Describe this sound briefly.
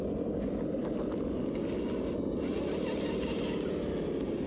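Traxxas TRX-4 scale RC crawler's electric motor and gearbox running with a steady whine as it crawls over rocks and gravel.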